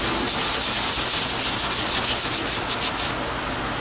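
A cotton cloth is rubbing quickly back and forth over the black enamel finish of a Singer 221 Featherweight sewing machine, buffing the haze of cleaner wax off it. The strokes are faint, about six a second, and stop about three seconds in.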